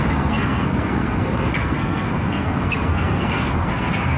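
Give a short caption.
Birds calling: short calls scattered through, over a steady outdoor background noise.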